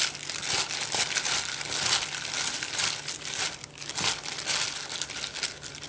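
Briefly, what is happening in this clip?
Hands tossing and squeezing seasoned bean sprouts in a stainless steel bowl.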